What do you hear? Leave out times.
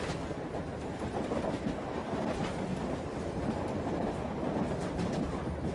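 Passenger train running, heard from inside the carriage: a steady rumble with the wheels clattering over the rail joints.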